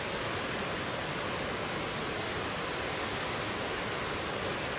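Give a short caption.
A rushing mountain stream cascading over boulders in a small waterfall, a steady, even rush of water.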